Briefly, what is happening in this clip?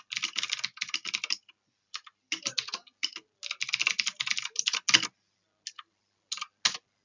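Typing on a computer keyboard: quick runs of keystrokes broken by short pauses.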